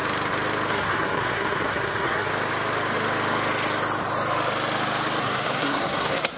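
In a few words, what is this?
lawn mower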